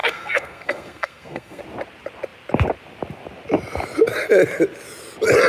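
A man laughing under his breath in short chuckles and breathy puffs, with a louder burst of laughter near the end. There is one sharp thump about three seconds in.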